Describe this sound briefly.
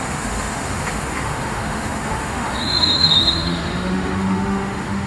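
Road traffic: engines running and passing.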